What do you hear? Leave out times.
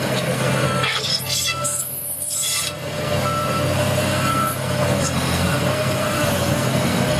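Diesel engine of a John Deere rubber-tracked dozer running steadily under load as it pushes gravel, with a whine that wavers in pitch.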